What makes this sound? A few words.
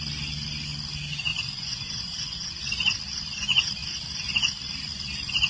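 ambience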